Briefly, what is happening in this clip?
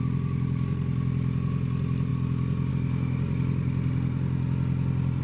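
2012 Yamaha FZ8's inline-four engine idling steadily through a Two Brothers Racing aftermarket exhaust.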